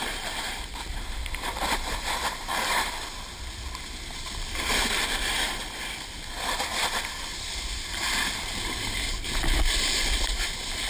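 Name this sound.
snowboard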